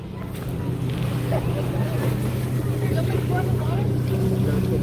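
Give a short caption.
Outdoor lake ambience.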